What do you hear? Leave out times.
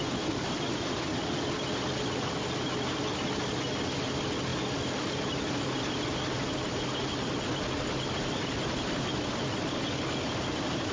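Case 2166 combine running steadily while harvesting corn: an even, loud mechanical noise from the machine and its corn header, with a steady high whine over it.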